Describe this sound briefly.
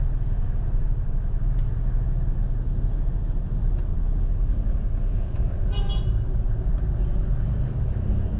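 Steady low rumble of a moving tour coach driving through city traffic, with car horns honking outside.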